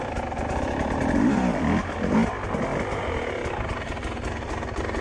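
Enduro dirt bike engine running at low speed over rough ground, with the revs rising and falling in a couple of brief throttle blips about one and a half seconds in.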